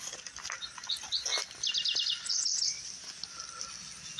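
Wild birds chirping and calling, with a quick run of short repeated notes about two seconds in.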